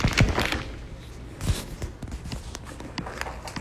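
Handling noise from a phone being moved while it records: scattered clicks, knocks and rustles, busiest in the first second, over a faint low hum.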